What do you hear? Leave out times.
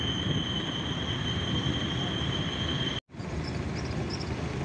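Engine and road noise heard from inside a moving vehicle.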